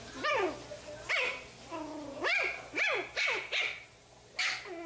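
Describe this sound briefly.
Pomeranian puppy yapping.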